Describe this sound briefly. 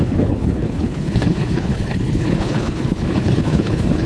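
Wind rumbling on the microphone during a dog sled ride, over the steady rush of the moving sled on snow.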